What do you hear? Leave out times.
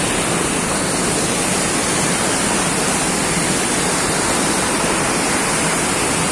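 Shallow rocky stream running over and between boulders: a steady, even rush of water.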